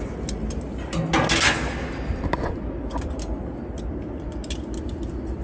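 Metal clicks and clanks of gear being handled on a steel catwalk: a sharp click at the start, a louder clatter about one and a half seconds in, then scattered light ticks.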